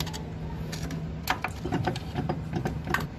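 Irregular small metal clicks and scrapes as a thin screwdriver pries circlips off the brake-lever pivot of a Lambretta rear brake unit. A steady low hum runs underneath.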